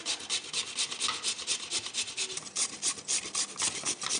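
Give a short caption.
Raw peeled potato being grated by hand on a stainless steel box grater.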